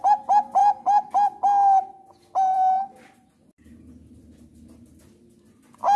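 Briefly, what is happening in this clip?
Zebra dove (Thai 'perkutut bangkok' strain) singing.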